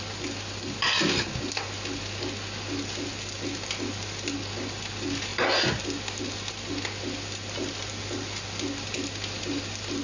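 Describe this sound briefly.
Metal spoon scooping cooked fried rice out of a stainless steel pot and onto a plate: soft scraping with four sharp clicks of the spoon against the pot and plate, over a low steady hum.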